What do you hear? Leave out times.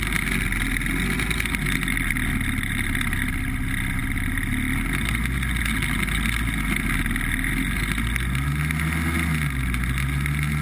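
BBV2+2 hovercraft's engine and fan running at speed.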